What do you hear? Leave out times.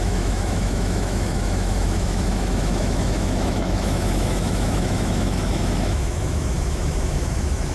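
Cabin noise of a 1929 Ford Tri-Motor: the steady drone of its radial engines and propellers with wind rush, during approach and landing.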